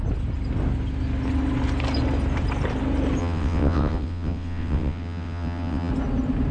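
Side-by-side UTV engine running on a rough climb, its drone swelling and easing, with knocks and rattles from the machine as it rolls over rocks.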